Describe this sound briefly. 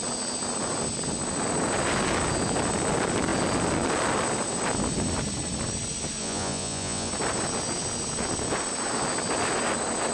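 An FPV drone's electric motors and propellers running steadily, heard through the drone's own onboard camera, with a thin high whine throughout.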